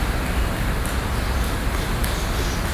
中央公園, Xindian District - in the Park
In the park, Bird calls, Traffic SoundEngineering Noise
Zoom H4n+ Rode NT4
New Taipei City, Taiwan, 28 June 2012